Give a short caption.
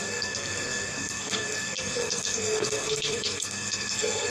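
Cooking oil heating in a kadhai over a fire: a steady hiss with scattered small crackles and pops.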